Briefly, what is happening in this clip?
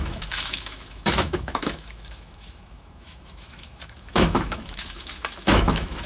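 Rotten wooden planks of an old railway carriage's wall being smashed out by hand, blow after blow from a long metal bar, each strike a sharp crack with splintering wood.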